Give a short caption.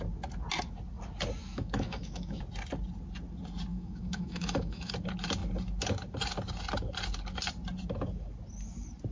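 Small screwdriver turning out tiny Torx screws and handling the plastic steering-column trim around the indicator stalk: irregular light clicks and ticks of metal on plastic.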